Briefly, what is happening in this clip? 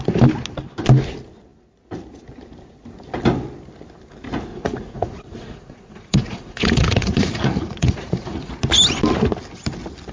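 Pet degus (Octodon degus) scrabbling and moving about right at the microphone: irregular rustling, scratching and knocking thumps.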